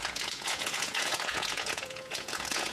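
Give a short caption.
Wrapper of a military ration chocolate bar being pulled open and unfolded by hand.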